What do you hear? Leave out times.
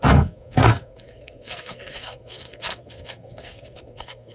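Hands working glossy slime.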